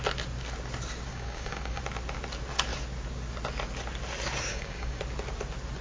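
A few separate light clicks and a soft rustle from handling a cardboard box of Crayola crayons, the loudest click near the end, over a steady low hum.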